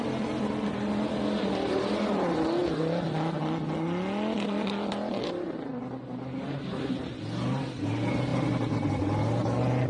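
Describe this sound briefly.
Muscle car engine revving hard during a burnout, its pitch rising and falling as the rear tires spin and squeal.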